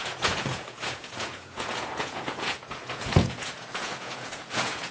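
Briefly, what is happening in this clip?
Brown wrapping paper crackling and rustling as a large book box is pulled out of it.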